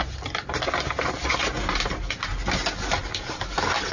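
Tissue paper rustling and crinkling as hands unfold wrapping in a box: a quick, irregular crackle of many small sharp clicks.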